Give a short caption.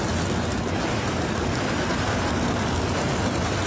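Tunnel boring machine breaking through a rock face, heard as a steady, noisy roar mixed with hoses spraying water onto the rock.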